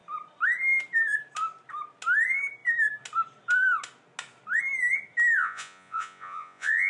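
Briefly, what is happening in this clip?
Cockatiel whistling a long tune of clear notes that rise and fall in arches, one after another.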